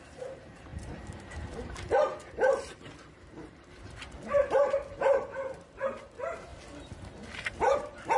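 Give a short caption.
Dogs barking and yipping in quick runs of a few short, high barks, several times over.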